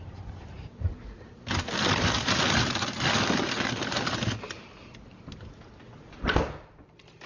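A plastic zip-top bag crinkles and rustles for about three seconds as it is handled inside a refrigerator. A single sharp thud follows near the end.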